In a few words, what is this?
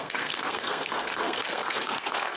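applause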